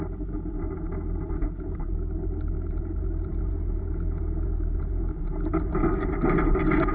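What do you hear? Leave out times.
Pickup truck driving with a loaded trailer in tow: steady engine, tyre and wind noise from a camera mounted on the truck.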